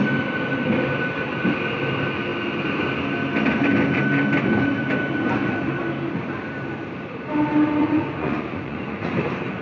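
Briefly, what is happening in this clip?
Eastern Railway ICF-built EMU local train rolling past along the platform, its wheels clicking over the rail joints above a steady rumble and a thin motor whine.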